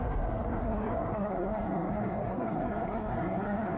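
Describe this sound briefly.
Subway train running.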